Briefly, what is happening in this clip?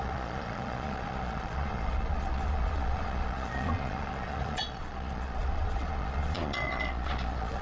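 Barge engine running steadily, with three sharp metal clanks as the sand pipe coupling is worked loose.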